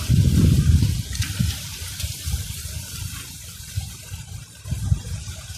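Low rumbling outdoor noise, loudest in the first second and a half and then fainter, with a few faint clicks.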